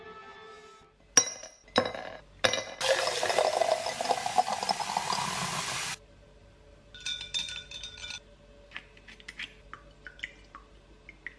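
Tap water running into a glass jar for about three seconds and cutting off suddenly, after a few sharp clinks of the glass. Lighter clinks and taps against the jar follow.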